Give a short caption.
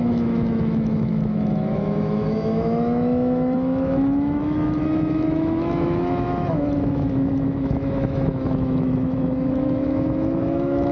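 Sport-bike engine heard from the rider's seat at speed, its pitch climbing under acceleration and falling as the bike slows, with brief sharp dips at gear changes, over steady wind rush.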